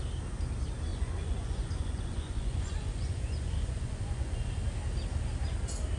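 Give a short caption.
Small birds chirping in short calls over a steady low rumble.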